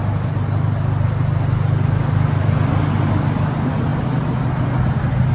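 Mitsubishi Colt Ralliart Version-R's 1.5-litre turbocharged four-cylinder idling steadily through an aftermarket exhaust muffler, a low even hum.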